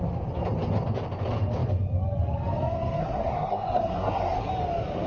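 Expedition Everest roller coaster train rumbling along its track. About one and a half seconds in, its wheels start a wavering squeal.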